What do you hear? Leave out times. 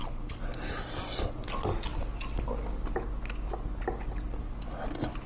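Close-miked chewing and lip-smacking of grilled yellow croaker and rice, with many small wet clicks.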